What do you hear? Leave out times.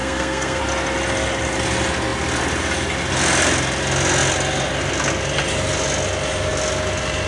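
Diesel engines of asphalt-paving machinery, small tandem rollers and a wheel loader, running steadily.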